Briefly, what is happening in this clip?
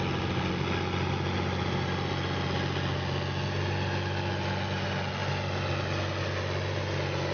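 John Deere diesel farm tractor pulling a weight-transfer sled, its engine running hard and steady under load.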